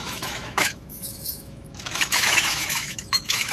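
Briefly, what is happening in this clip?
Miniature stainless-steel toy pots, bowls and cups, mixed with small plastic kitchen toys, clattering and clinking against one another in repeated bursts of sharp metallic jangling.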